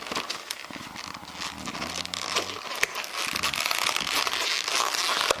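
Packing tape being peeled and torn off a cardboard box: a dense, irregular crackling.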